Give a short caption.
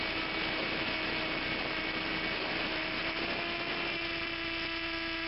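Model flying wing's motor and propeller running with a steady whine, heard from a camera mounted on the airframe.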